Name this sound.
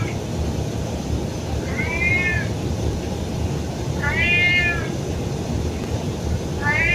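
cat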